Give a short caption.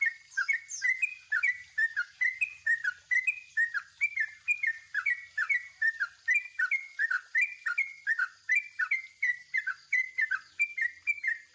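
Caged yellow-vented bulbul (trucukan) singing a long, unbroken 'double ropel'.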